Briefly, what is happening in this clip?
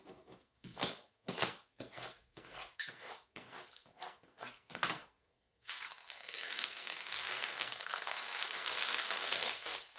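Plastic transfer tape over adhesive vinyl crinkling as it is handled and smoothed.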